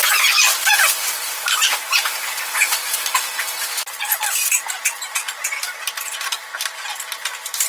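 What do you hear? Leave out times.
Hexagon mosaic tile sheets being pressed and patted onto a backsplash by hand: small clicks and taps of tile against tile and hands on tile.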